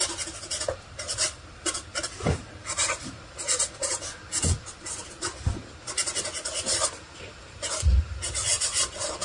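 Black marker pen writing on journal paper: faint, short scratches of the tip, one for each stroke of the letters, coming more thickly near the end.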